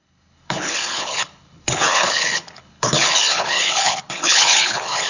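Rasping, scraping noise in four separate stretches, each starting abruptly, the last and longest running for about a second and a half.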